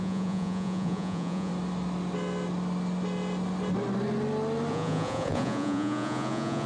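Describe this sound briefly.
Corvette V8 heard from inside the cabin.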